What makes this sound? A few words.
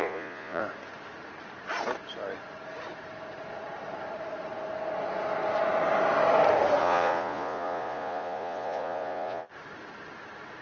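vehicle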